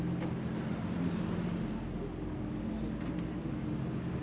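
Street traffic noise with a steady low hum from an idling motor vehicle's engine.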